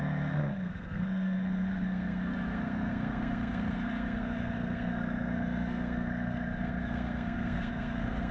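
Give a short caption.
BMW R1200 boxer-twin motorcycle engine running under way: a steady cruising note.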